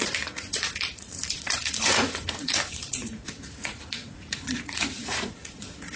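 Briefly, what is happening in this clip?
Clear plastic wrapper of a packaged mochi being torn open and crinkled by hand: a quick run of sharp crinkles.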